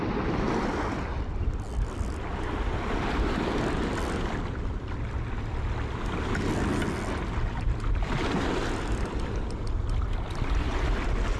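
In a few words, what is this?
river waves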